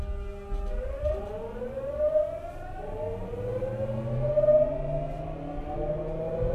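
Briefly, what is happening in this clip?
Tokyu 9000 series train's Hitachi early GTO-VVVF inverter and traction motors starting off from a stop, heard inside the car.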